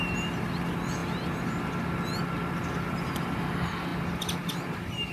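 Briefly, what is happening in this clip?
Steady low mechanical hum of distant heavy industrial machinery, even throughout.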